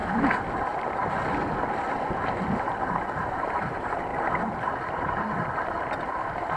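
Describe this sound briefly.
Mountain bike riding fast along a wet, muddy trail: a steady rush of wind on the microphone and tyres running through mud and water, with a few sharp knocks and rattles from the bike.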